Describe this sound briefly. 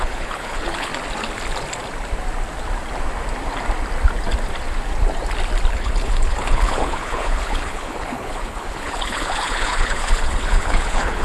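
Steady seaside ambience.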